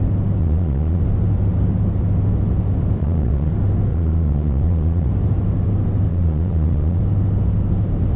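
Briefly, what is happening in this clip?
Scania R580's 16-litre V8 diesel engine running steadily under way, heard from inside the truck's cab as a constant low hum over road noise.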